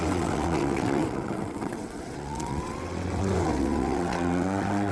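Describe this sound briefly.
Kobalt 80-volt brushless cordless electric lawn mower running and cutting grass with a steady hum.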